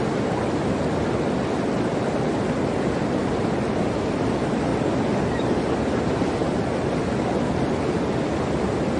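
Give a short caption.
Flowing water rushing steadily, an even hiss-like wash with no breaks or changes.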